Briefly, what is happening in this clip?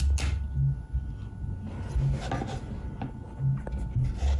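A dry-erase marker is handled and uncapped on a hard tabletop.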